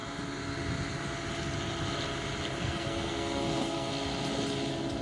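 Radio-controlled scale model Bell 430 helicopter running steadily as it hovers low and sets down on its wheels: the drive and the spinning main and tail rotors make a steady whine with a noisy whirr beneath.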